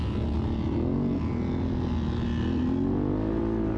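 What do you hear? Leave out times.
Can-Am ATV engine running on a trail ride, its pitch rising and falling as the throttle is worked.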